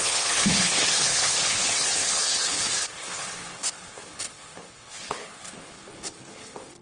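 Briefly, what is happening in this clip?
Whole spices, green chillies and cumin sizzling in hot oil in a steel kadai, stirred now and then.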